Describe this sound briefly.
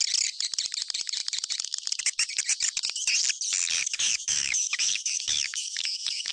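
Dense, continuous high chattering and twittering of swiftlets: a recorded swiftlet caller sound, played to lure swiftlets into a nesting house.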